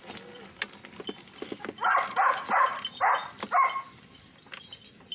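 A dog barking: a quick run of five barks about two seconds in.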